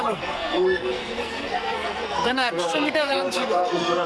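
Spectators' chatter: many voices talking over one another close by, steady throughout.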